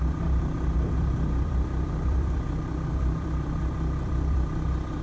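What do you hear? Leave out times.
Volkswagen Amarok pickup driving slowly over an off-road course.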